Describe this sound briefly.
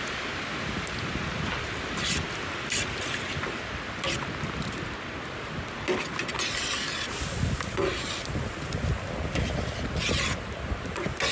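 A metal spatula scraping and stirring rice through broth in a wide steel paella pan, a rasping scrape broken by scattered sharp clicks.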